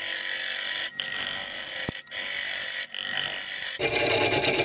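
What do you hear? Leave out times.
Gouge cutting into a spinning maple blank on a Powermatic wood lathe.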